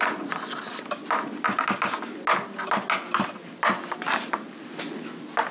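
Marker pen writing on a whiteboard: a string of short, irregular taps and scraping strokes as letters and dashes are drawn.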